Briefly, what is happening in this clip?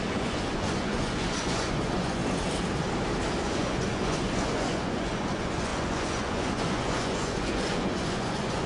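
Fully loaded container flat wagons of a freight train rolling past at close range: a steady rumble of wheels on rail, with scattered clicks over the rail joints.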